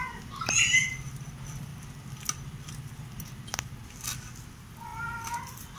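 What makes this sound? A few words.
cat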